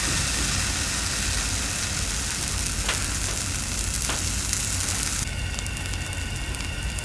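Pancake batter frying in a nonstick pan: a steady soft sizzle with a couple of faint ticks in the middle. About five seconds in, the sound changes abruptly to a finer crackle of many small ticks as bubbles form on the pancake's surface.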